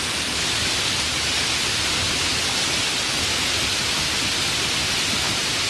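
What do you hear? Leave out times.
Steady rain: an even, unbroken hiss with no separate drops or thunder.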